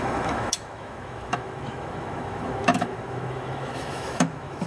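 A long metal tool clicking and tapping against metal parts in the engine bay as it is worked at a small part, about five sharp clicks spread over the few seconds, a few with a short metallic ring, over a low steady background hum.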